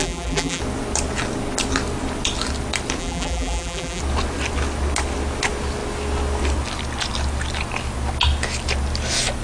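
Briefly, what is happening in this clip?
Close-miked chewing of fried sweet and sour pork and fried rice, with irregular sharp clicks and taps of a plastic spoon against the plates.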